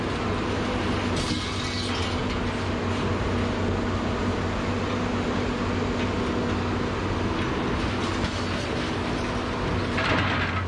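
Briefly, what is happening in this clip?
A machine's engine running steadily, with loud rattling and clattering over it.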